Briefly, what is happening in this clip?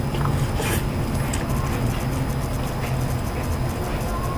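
A man slurping and chewing ramen noodles.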